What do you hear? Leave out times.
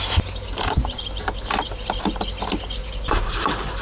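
A soft shaving brush rubbed and flicked over the plastic slats and trim of a car's rear air vent: a dry brushing full of small clicks, dusting it out before vacuuming.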